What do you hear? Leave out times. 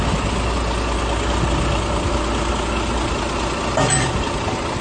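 Komatsu D375A bulldozer's diesel engine idling steadily.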